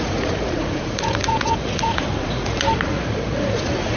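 Phone keypad being dialed: about five short, quiet, single-pitched key beeps, each with a click, in an uneven run between one and three seconds in.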